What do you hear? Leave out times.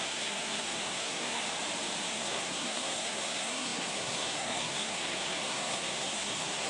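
Rotary bottle-filling machine running: a loud, steady, even rushing noise with no beat or change.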